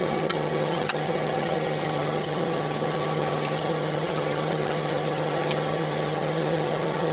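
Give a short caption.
Cat 289D3 skid steer's diesel engine running steadily as the machine pushes dirt with its dozer blade, heard from inside the closed cab, with a steady hum.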